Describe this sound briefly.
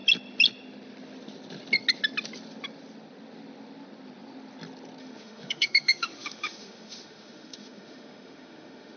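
Bald eagles calling at the nest: three runs of rapid, high, piping chatter notes, the first and last of about seven notes each, over a steady low hum.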